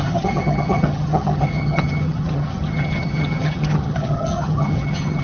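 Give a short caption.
Backyard hens clucking in a coop.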